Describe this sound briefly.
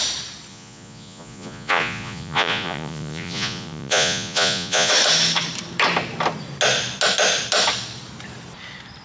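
Torque wrench tightening the lower control arm bolts to spec: sharp metallic ratchet clicks in several quick clusters, with short pauses between.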